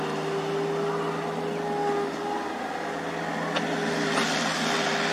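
Diesel engines of a JCB JS205 tracked excavator and a second excavator beside it, running steadily while digging. One sharp click comes a little after halfway.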